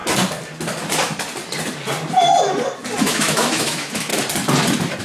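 Vizsla puppy's paws thudding and scrabbling over a hardwood floor and couch as it runs zoomies, a quick irregular run of knocks and scuffles. A short high squeak comes about two seconds in.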